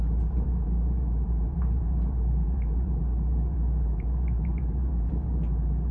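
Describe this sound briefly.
Steady low rumble of a Nuriro passenger train running along the line, heard from inside the carriage, with a few faint clicks and rattles.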